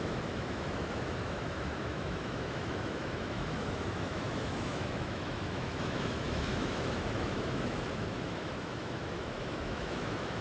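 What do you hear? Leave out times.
Ocean surf washing over and breaking against sea rocks: a steady rushing wash of white water.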